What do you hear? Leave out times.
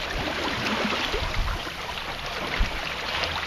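Small-wave water lapping and trickling against a canoe hull under sail, an even splashy hiss with a few soft low bumps.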